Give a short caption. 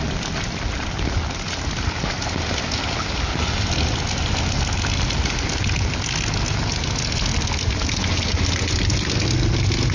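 Steady rain falling.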